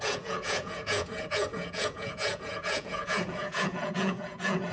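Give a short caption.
Long metal file rasping along a wooden axe handle, shaping it with a steady run of quick back-and-forth strokes.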